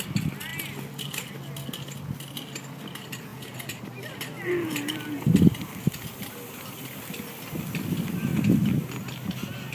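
A weighted steel Prowler sled pushed across grass: its runners scraping and rumbling along, with the pusher's footfalls and a few sharp thumps, the loudest about five seconds in.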